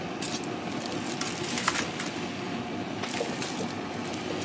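Aluminium foil crinkling as foil-wrapped rolls are handled and set into a stainless steel steamer pan, with a few light knocks and clicks against the metal.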